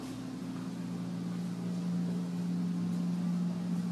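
Room tone: a steady low mechanical hum over faint hiss, growing a little stronger about one and a half seconds in.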